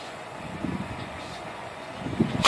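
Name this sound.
ambience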